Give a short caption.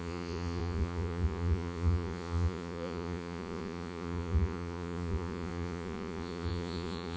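A steady low hum, with soft bumps every so often.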